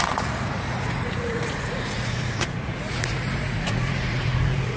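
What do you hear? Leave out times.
Road traffic.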